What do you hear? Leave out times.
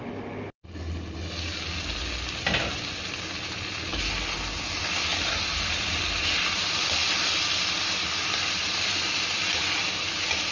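Chickpeas and soya chunks frying in masala in a wok, sizzling steadily while a spatula stirs them, with sharp clicks of the spatula against the pan.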